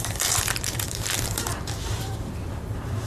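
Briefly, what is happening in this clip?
A trading-card pack's foil wrapper being torn open and crinkled.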